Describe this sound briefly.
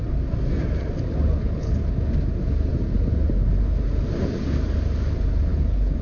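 Wind buffeting the microphone on a boat at sea, a steady low rumble, with waves washing around the boat.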